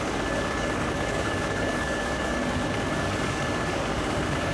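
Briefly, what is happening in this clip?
Mattress zipper sewing machine running as it stitches along the edge of a quilted mattress.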